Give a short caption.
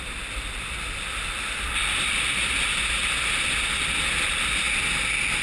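Wind rushing over the camera microphone in paraglider flight.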